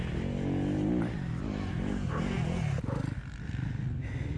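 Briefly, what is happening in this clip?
Motocross bike engine running.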